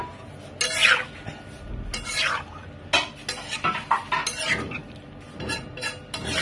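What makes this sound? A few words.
spatula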